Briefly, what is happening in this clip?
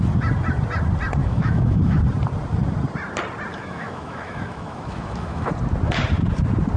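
Outdoor ambience at a golf driving range: a gusty low rumble on the microphone, with a few sharp clicks of golf balls being struck.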